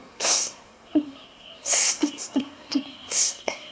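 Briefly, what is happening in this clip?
A child beatboxing.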